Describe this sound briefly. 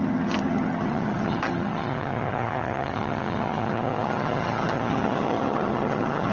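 A steady, low motor-vehicle engine hum with outdoor lot noise, marked by a couple of faint clicks.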